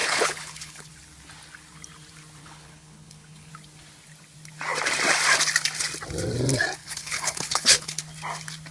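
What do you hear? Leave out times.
A white high-content wolfdog making wet licking and lapping mouth sounds in several short bouts of quick, irregular clicks.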